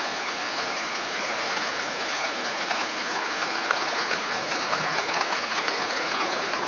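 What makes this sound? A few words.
water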